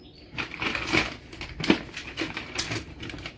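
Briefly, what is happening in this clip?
Irregular rustling and crinkling of plastic food wrapping being handled as cheese slices are taken out and laid on bread.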